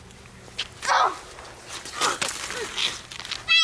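A child's high-pitched cry, sliding down in pitch, near the end, as a boy is knocked off a bicycle onto the pavement. A brief knock is heard about halfway through.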